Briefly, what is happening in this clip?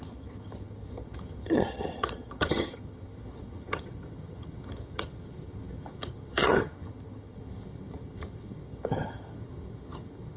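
Hands working a plastic snowboard binding and its strap hardware: scattered clicks, knocks and rustles.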